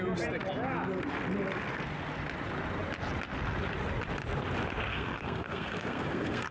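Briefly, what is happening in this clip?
Inline skate wheels rolling on paving, with short clacks and knocks of the skates on a street ledge, and people's voices nearby.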